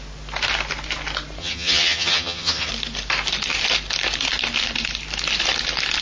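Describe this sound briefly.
Clear plastic parts bags crinkling and crackling as they are handled in the hands.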